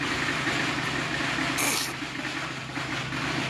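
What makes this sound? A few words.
boat engine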